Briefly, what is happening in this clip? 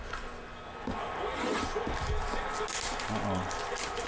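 Plastic shrink wrap crinkling and tearing as it is peeled off a cardboard trading-card box, with scattered sharp taps and knocks of the box against the table.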